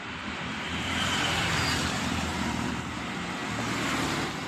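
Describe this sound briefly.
Road traffic on a wet road: cars, buses and motorcycles going past with tyre and engine noise over a steady low rumble.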